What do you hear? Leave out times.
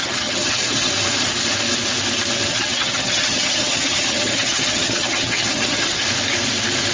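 Oil sizzling and spattering steadily in a pan as two whole fish fry.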